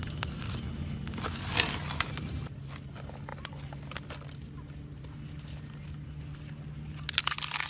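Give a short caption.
Hands rubbing salt and butter into a raw whole chicken in a plastic tub: a run of small rubbing, rustling and crackling noises.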